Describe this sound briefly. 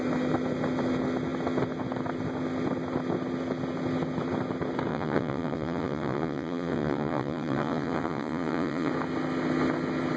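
Bass boat's outboard motor running steadily at speed, a constant engine drone under wind rushing over the microphone.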